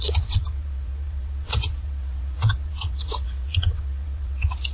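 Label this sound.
computer keyboard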